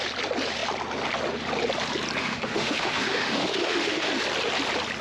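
Water splashing and churning close to the microphone as a bull shark is released by hand in the shallows, continuous and irregular.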